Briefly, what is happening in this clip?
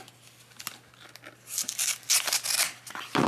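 A folding pocket knife slitting the packing tape and cardboard of a shipping box.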